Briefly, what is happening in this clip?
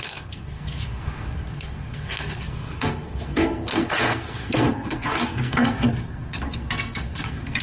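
Quarter-inch socket ratchet clicking in quick runs of sharp metallic ticks as a bolt is worked loose on a washing machine motor.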